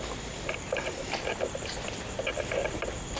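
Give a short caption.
Footsteps and light scuffs of someone walking across a concrete floor: irregular soft steps and clicks. Behind them runs a faint, steady, high-pitched insect chirring.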